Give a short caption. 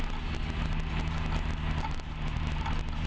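Turbocharged 1.4-litre engine of a modified VW Golf Mk1 running at steady revs while the car cruises, heard from inside the cabin over a constant road noise.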